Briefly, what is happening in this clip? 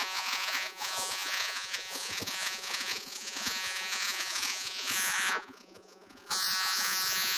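McCulloch MC1385 canister steam cleaner jetting steam from its nozzle with a loud, steady hiss, on a high steam setting.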